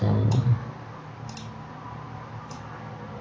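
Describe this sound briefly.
Computer mouse clicking.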